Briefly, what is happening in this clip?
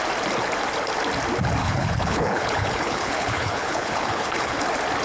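Shallow river current flowing over a riffle, a steady soft rush of moving water.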